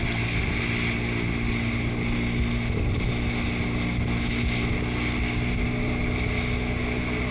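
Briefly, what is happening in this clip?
Steady hum of a boat engine running, its pitch drifting slightly, heard with the camera at the water's surface, with water sloshing and knocking against the camera housing.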